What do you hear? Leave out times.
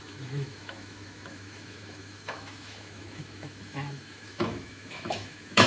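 Marinated chicken sizzling in a non-stick frying pan while a wooden spatula stirs it, with a few sharp knocks of the spatula against the pan.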